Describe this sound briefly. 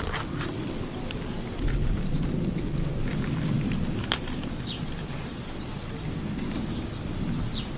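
Outdoor ambience.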